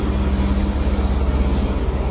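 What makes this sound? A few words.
diesel locomotive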